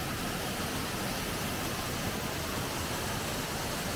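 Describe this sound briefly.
Waterfall cascading over granite boulders.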